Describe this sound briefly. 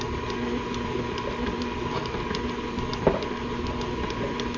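Electric mixer motor running steadily, creaming a wet cookie dough of butter, powdered sugar, flour and chopped pecans.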